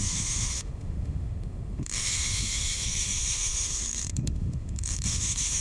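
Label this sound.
fishing reel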